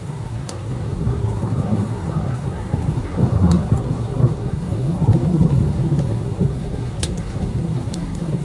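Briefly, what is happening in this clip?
Thunder.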